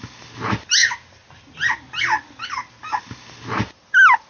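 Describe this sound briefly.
Newborn puppy whimpering and crying in short, high squeals that drop in pitch.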